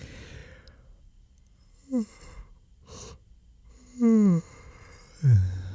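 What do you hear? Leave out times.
A man's breaths and sighs, with three short hums that fall in pitch.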